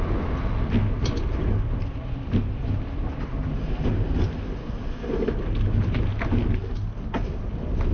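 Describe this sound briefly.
Steady wind noise on the microphone of a bicycle-mounted camera as the bike rolls along, with scattered sharp clicks and rattles from the bike going over joints in the pavement.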